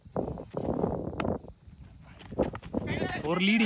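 A single sharp crack of a cricket bat hitting a weighted tennis ball about one and a half seconds in, followed near the end by loud excited shouting. A steady high insect buzz runs underneath.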